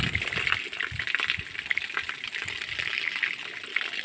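Thick stream of water gushing down and splashing onto the ground, a steady rush of falling water; this is curing water run onto a freshly cast concrete slab.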